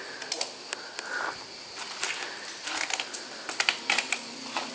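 Irregular light clicks and clinks, thickest about three to four and a half seconds in, from a climber's gear and hands and feet moving on an overhanging rock face.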